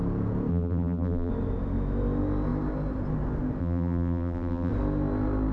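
KTM 890 Duke R's parallel-twin engine running at a steady, even level under light acceleration as the bike gains speed, heard inside a road tunnel.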